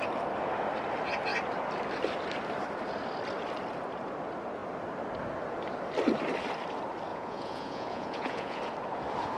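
Steady outdoor background noise with a few faint ticks, and a brief low thump about five and a half seconds in.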